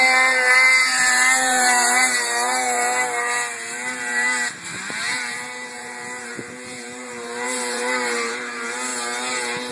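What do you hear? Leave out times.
Snowmobile engine running hard at high revs, its pitch rising and falling as the throttle changes, with the sled working through deep powder.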